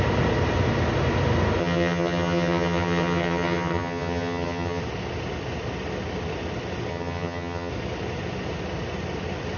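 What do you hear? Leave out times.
Diesel locomotive engine idling steadily.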